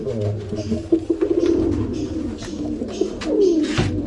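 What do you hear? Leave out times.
Domestic pigeons cooing, a low wavering coo that keeps going, with scattered sharp clicks throughout.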